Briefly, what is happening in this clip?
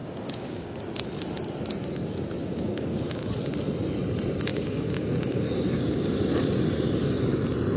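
Propane torch blowing its flame into a small wood fire in a brick fire pit: a steady low rush that grows louder, with the burning kindling crackling and popping.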